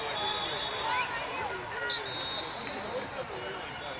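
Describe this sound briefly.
Volleyball tournament hall ambience: many overlapping voices of players and spectators.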